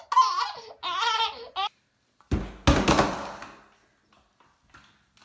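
A baby laughing in bursts of belly laughs and giggles, which stops about one and a half seconds in. A sudden thump follows a little over half a second later, then about a second of rushing noise, then only faint small ticks.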